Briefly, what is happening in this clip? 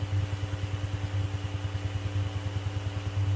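Steady low electrical hum with fainter higher tones above it, the background of an air traffic control audio recording between radio transmissions.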